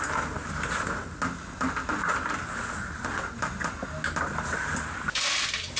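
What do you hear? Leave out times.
The hard plastic body cowl of a Honda PCX 125 scooter being handled and pushed into place: plastic rubbing and scraping.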